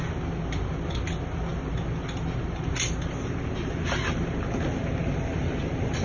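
Steady low machine hum, with a couple of sharp clicks and knocks about two and a half and three and a half seconds in as a motorhome sofa seat is handled and lifted.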